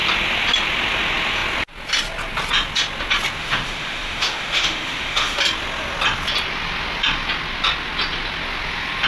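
Steady hiss with a few light clicks that cuts off abruptly about one and a half seconds in. Then irregular sharp ticks and clicks, a few a second, over a quieter background.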